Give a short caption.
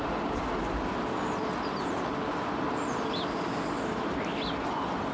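European starlings giving brief whistled calls now and then, a dozen or so, over steady city street noise.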